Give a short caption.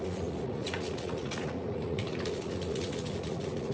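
Scattered light clicks and rustles of handling as a polishing disc is pressed onto a drill attachment's backing pad and the tool and a spray bottle are handled, over a steady low hum.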